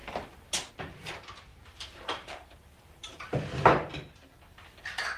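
Kitchen clatter: a string of separate knocks and clicks as things are handled on a kitchen counter, with a louder thump about four seconds in.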